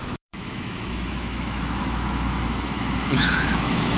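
Road traffic noise: a steady low rumble of passing vehicles, after a brief dropout in the sound just after the start. A short, brighter sound comes near the end.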